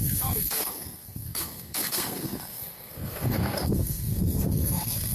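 Four shotgun shots fired at flushed game birds: one about half a second in, then three more in quick succession over the next second and a half.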